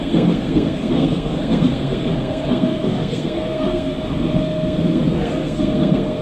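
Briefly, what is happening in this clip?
Passenger train running, heard from inside the carriage: a steady low rumble with a thin, steady whine running through it.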